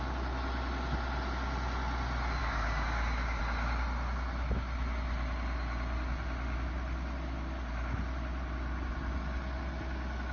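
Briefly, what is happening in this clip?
Case 970 tractor engine running steadily as the tractor drives slowly with its loader bucket raised, with a few short clicks over it.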